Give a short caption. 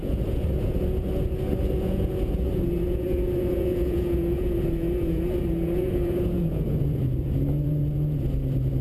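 Volkswagen Rabbit GTI engine running hard at steady high revs, heard from inside the cabin while ice racing on studded tires.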